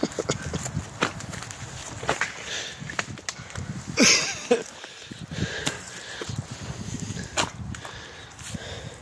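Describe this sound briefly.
A man straining and grunting as he pulls himself out of creek mud, with scattered scuffs, rustles and snaps of grass, roots and dirt on the bank.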